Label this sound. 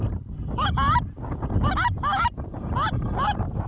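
shotgun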